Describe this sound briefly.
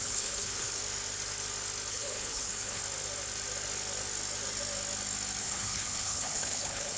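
Small electric air pump aerating the eel-fry basins, humming steadily through the airline tubing.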